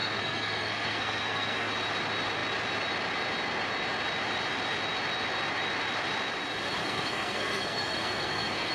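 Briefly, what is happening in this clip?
Boeing 747-400's four General Electric CF6-80C2 turbofans running at taxi power: a loud, steady jet roar with a high, even whine.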